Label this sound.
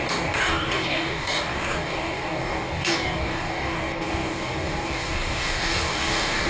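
spatula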